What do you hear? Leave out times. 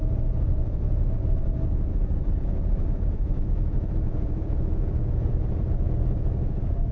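Semi truck cruising on the highway, heard from inside the cab: a steady low rumble of diesel engine and road noise with a drone of engine tones.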